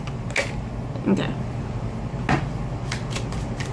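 Small Lenormand cards being handled and shuffled by hand, giving a few sharp clicks and snaps among fainter ticks; the loudest snap comes a little past halfway.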